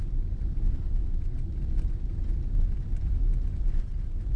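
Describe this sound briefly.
Steady low rumble in the cabin of a Boeing 777-300ER taxiing, its GE90 engines at low power and its wheels rolling over the taxiway.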